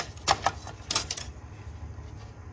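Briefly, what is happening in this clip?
A few light metallic clicks and taps as a car grille and its loose stainless trim strips are handled and set down.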